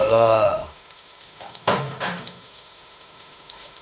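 Chopped onion and garlic sizzling in hot olive oil in a stainless steel pot. About two seconds in, the metal stirring spoon knocks twice against the pot.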